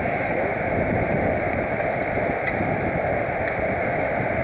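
Steady wind noise buffeting a helmet-mounted camera's microphone while cycling at speed.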